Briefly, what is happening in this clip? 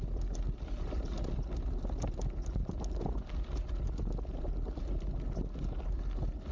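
Wind buffeting the microphone of a handlebar-mounted camera on a moving mountain bike, over the rumble of the tyres on a dirt and gravel track. Frequent short rattles and clicks from the bike jolting over the rough surface.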